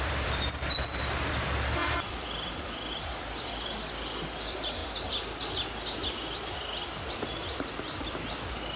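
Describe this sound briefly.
Outdoor rural ambience: birds chirping in short calls over a steady high-pitched insect drone.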